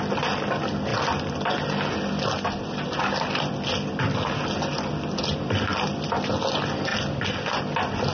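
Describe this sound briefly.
Hand kneading soft, oiled yeast dough in a plastic bowl: an irregular run of wet squishes and slaps.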